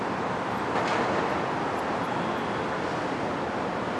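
Steady city street traffic noise, an even wash of sound from vehicles with no single event standing out.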